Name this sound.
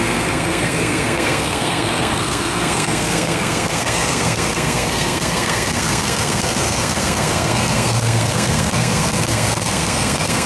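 sizzling steak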